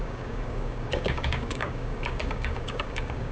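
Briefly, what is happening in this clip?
Typing on a computer keyboard.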